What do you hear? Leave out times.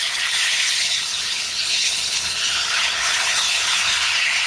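Peppercorn A1 Pacific steam locomotive 60163 Tornado moving slowly as a light engine, with a loud, steady hiss of steam from its open cylinder drain cocks.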